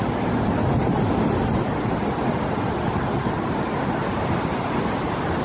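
Ocean surf breaking and washing over a rocky shore, a steady rushing roar of waves.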